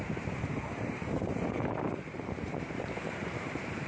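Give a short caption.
Small waves breaking and washing up a shallow beach, a steady surf wash, with wind buffeting the phone's microphone in several louder gusts.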